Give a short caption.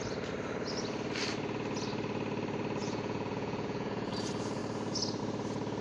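A motor running steadily with an even pitched hum, and a few sharp clicks and knocks over it.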